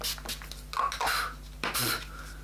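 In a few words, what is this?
spray bottle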